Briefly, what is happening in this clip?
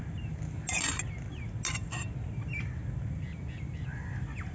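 Metal spoon clinking and scraping against a bowl in sharp, scattered clicks as chicken pieces are stirred and yogurt is spooned in. Birds call in the background over a steady low hum.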